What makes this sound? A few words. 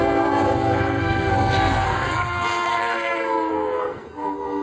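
train horn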